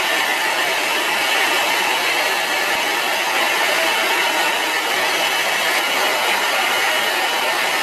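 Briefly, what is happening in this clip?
Steady rushing noise of a jet aircraft in flight, an even hiss with little deep rumble and no change in pitch.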